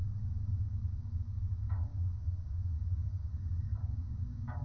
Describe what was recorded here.
fences on yacht. recorded with contact microphone